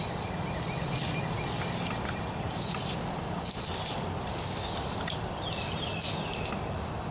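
Irregular light clicks and rattles from a Craftsman 25-foot steel tape measure being run out and let down the tree trunk, over a steady background hiss.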